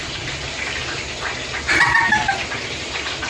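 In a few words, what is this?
dog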